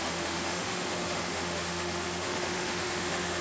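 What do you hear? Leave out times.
Kubota combine harvester's diesel engine running steadily as it works through soft mud.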